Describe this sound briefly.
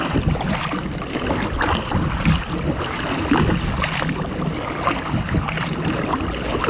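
Double-bladed paddle strokes on a sit-on-top kayak: repeated splashes as the blades dip in and pull through the sea, over water rushing along the hull.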